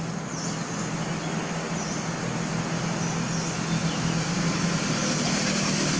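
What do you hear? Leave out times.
Forest background.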